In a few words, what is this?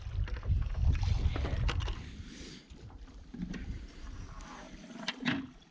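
paddleboard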